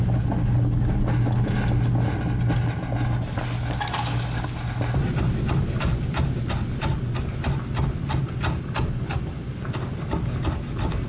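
Chef's knife chopping fresh herbs on a wooden cutting board: a quick, regular run of knocks about three a second, starting about five seconds in. Before it come softer rubbing and scraping sounds of the leaves being handled and gathered on the board.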